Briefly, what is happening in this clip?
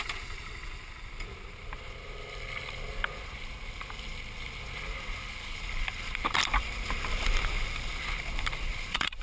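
BMW parallel-twin adventure motorcycle riding along a muddy, puddled trail, heard through a helmet-mounted camera: a steady, muffled run of engine and wind noise, broken by a few sharp knocks.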